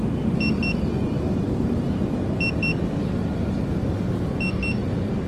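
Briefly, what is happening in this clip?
CFly Faith 2S drone's low-battery warning.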